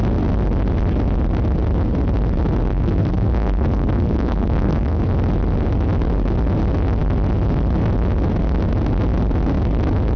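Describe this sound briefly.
Loud, steady cabin noise inside a Boeing 737 on final approach: a rumble of engines and rushing air, heaviest in the low end and unchanging.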